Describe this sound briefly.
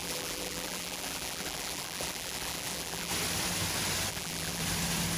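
Thin waterfall spraying down a rock overhang and splashing onto the rocks below: a steady, even hiss of falling water.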